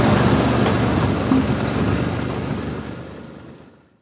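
Adventure motorcycle riding along: a steady engine drone mixed with wind noise on the helmet-mounted microphone, fading out over the last second.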